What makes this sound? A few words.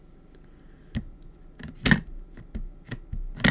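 stamp block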